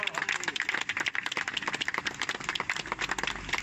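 A small crowd clapping and cheering. A car passes close by near the end, its low rumble rising.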